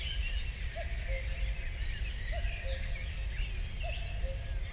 Berlin, Buch, Mittelbruch / Torfstich - wetland, nature reserve
04:00 Berlin, Buch, Mittelbruch / Torfstich 1